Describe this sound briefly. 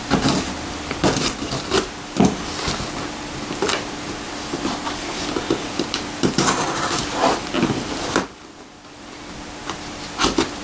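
Stanley knife slicing through packing tape and cardboard on a box top, with irregular scratches and sharp clicks as the blade and hands work along the seams.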